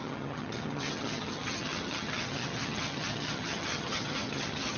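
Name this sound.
spray bottle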